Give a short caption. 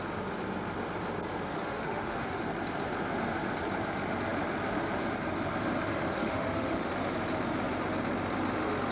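Heavy work vehicles running: a paving-fabric tractor and an asphalt distributor truck.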